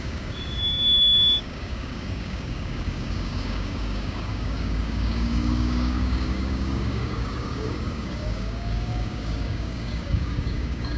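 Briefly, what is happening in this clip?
Road traffic at a level crossing: a steady low rumble of vehicles on wet asphalt.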